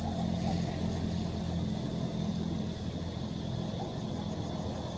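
A steady low mechanical hum with a faint rumble underneath, unchanging throughout.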